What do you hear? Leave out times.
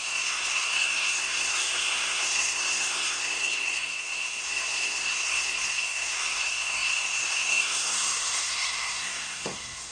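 Dremel rotary tool with a cut-off wheel running at speed and cutting through a 4 mm carbon tube, a high whine over gritty grinding hiss.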